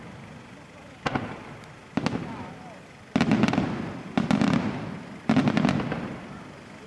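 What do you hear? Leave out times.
Aerial firework shells bursting in a pyrotechnic display.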